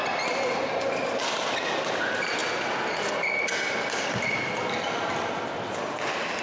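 Badminton rally: sharp cracks of rackets striking a shuttlecock every second or two, with short high squeaks of court shoes on the floor and the echoing din of play in a large sports hall.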